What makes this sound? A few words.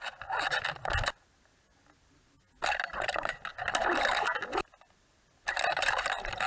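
underwater camera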